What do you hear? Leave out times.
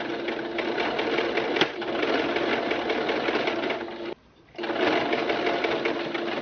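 Singer Brilliance computerized sewing machine stitching through fabric, running in several stretches and stopping between them.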